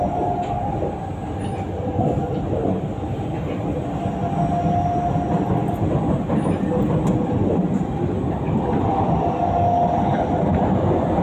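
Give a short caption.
Metro train running, heard from inside the carriage.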